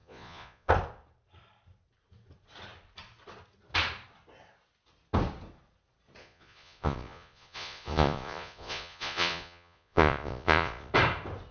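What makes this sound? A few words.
impacts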